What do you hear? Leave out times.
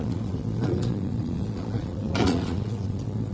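Crawler excavator's diesel engine running steadily while the bucket digs into soil and brush. About ten sharp knocks and clanks from the bucket and arm are scattered through it.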